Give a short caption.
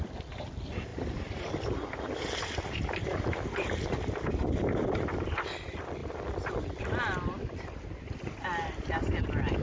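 Wind rumbling on the microphone over the wash of choppy water along the hull of a sailboat under way.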